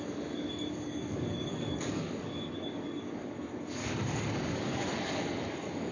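81-717-family metro train running between stations, heard from inside the car: a steady rumble of wheels on rail with a faint high squeal. About four seconds in it swells into a louder rush of noise.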